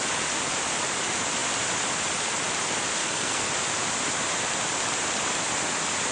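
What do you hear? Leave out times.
Steady heavy rain pouring down.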